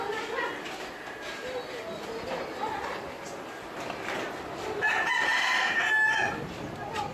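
A rooster crowing once, a single long call of about a second and a half a little past halfway through.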